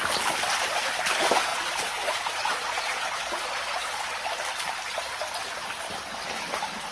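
Shallow stream running over rocks, a steady rush of water that grows slightly quieter as it goes on.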